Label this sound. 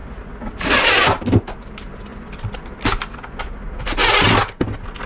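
bar clamp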